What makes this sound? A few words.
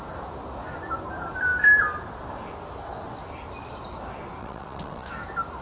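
bird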